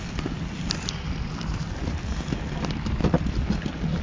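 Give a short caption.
Burning rice straw crackling with scattered sharp pops, over a steady rumble of wind on the microphone.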